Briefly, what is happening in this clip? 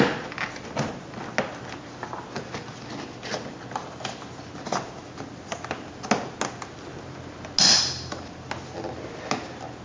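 Scattered light clicks and taps of hands and tools working a rubber air intake tube and its hose clamps back into place on a car engine.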